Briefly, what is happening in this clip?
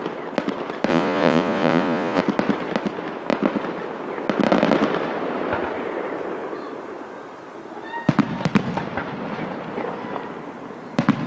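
Aerial fireworks going off in quick succession.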